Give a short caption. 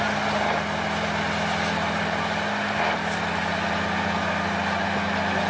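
Heavy semi truck's diesel engine running at a steady speed, a constant low hum with noise above it.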